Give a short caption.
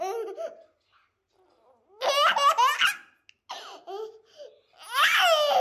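Toddler laughing hard in repeated bouts of rapid, high-pitched 'ha-ha' pulses, about six bouts with short quiet breaks between them.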